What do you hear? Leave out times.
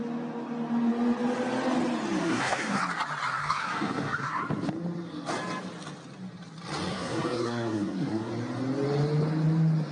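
Car engine revving up and down hard while the rear tyres squeal in a drift slide.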